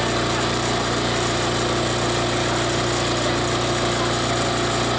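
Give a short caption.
Truck-mounted multi-blade chopper-shredder grinder running steadily, its steel blades shredding organic material.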